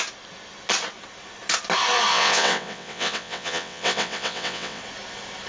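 Sharp clicks of a Nordmende Transita transistor radio's piano-key waveband buttons being pressed, about five in a row, with a short burst of hiss from the radio and then a run of fainter crackles. No FM station comes through; the owner suspects a dirty FM switch.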